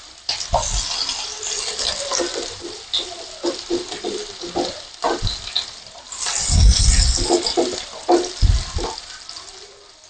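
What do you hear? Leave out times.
Chopped onion sizzling in hot sunflower oil in a nonstick pan.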